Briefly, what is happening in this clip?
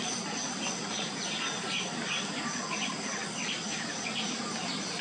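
Insects chirring steadily in a faint, high, evenly pulsing drone.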